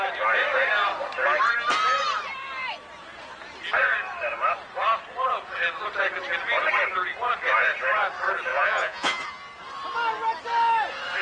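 A race announcer talking over a public-address system, with two sharp clicks, one about one and a half seconds in and one near nine and a half seconds in.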